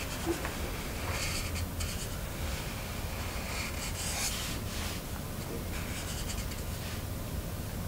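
Felt-tip marker drawn across flip-chart paper: faint scratchy strokes, several separate ones, as a letter is written.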